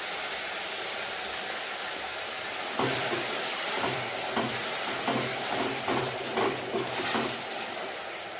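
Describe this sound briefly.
A seed, cashew and ginger paste hissing and sizzling as it fries in hot oil in a steel kadai, the sizzle slowly dying down.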